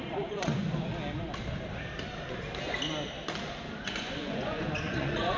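Badminton rackets striking a shuttlecock during rallies: a run of sharp hits, roughly one every second or less, over voices in a sports hall.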